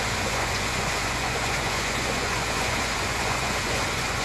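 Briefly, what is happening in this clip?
Steady rushing of water and air past a moving boat, with the low, even hum of the boat's engine underneath.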